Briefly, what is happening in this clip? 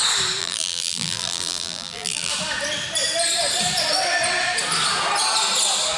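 Basketball game in a large gym: a ball bouncing on the hardwood court again and again, with players' and spectators' voices calling out throughout.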